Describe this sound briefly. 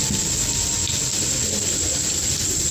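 Egg-coated chicken drumsticks sizzling steadily in hot oil in a frying pan, with the burner already switched off. A few faint clicks come from a fork touching the pan as the pieces are lifted out.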